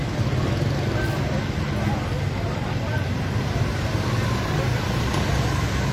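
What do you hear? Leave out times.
Steady street noise of vehicles running, with people's voices mixed in.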